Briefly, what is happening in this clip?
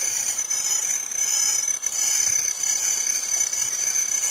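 Steady high-pitched insect chorus buzzing in the marsh grass.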